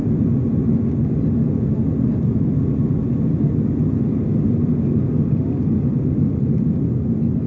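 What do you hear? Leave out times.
Jet airliner's engines at takeoff thrust, heard inside the cabin as a loud, steady low rumble through the takeoff roll and initial climb.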